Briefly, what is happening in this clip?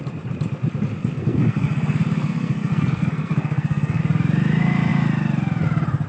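Motorcycle engine running as it is ridden, a fast, even pulsing low drone.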